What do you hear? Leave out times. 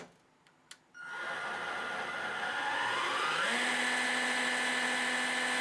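Electric motor of a 3D-printed RC snow blower attachment spinning its auger and impeller under a speed controller.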